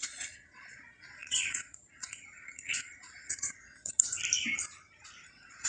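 A spatula knocking and scraping in a dry frying pan as spice-coated eggplant slices are turned over, with a sharp click about four seconds in. Birds chirp in the background.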